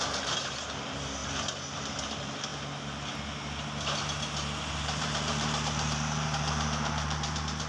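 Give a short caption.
Diesel engines of heavy earthmoving machinery running.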